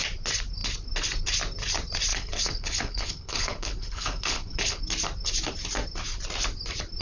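Tarot cards being shuffled by hand: a steady run of soft card slaps, about three or four a second.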